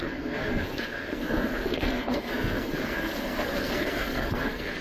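Mountain bike riding fast down a dirt singletrack: tyres rolling over dirt and roots with the bike rattling over the bumps, and a sharp knock about two seconds in.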